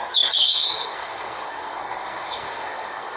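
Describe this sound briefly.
Garden birds chirping and calling.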